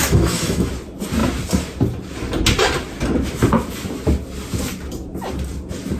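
Clothes and a laundry bag rustling and knocking as laundry is gathered and carried, irregular clicks and bumps throughout. Near the end the knob and latch of a wooden door click as it is opened.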